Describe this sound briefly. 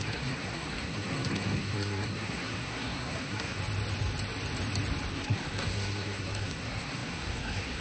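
Unagi eel fillets sizzling on a wire-mesh grill: a steady hiss of fat and juices cooking.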